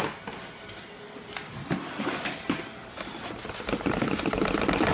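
Dry rolled oats, mealworm bedding, poured and shifted in a plastic storage bin: a rustling, rattling patter of flakes on plastic that grows denser and louder over the last two seconds. A knock of the plastic bin being handled comes right at the start.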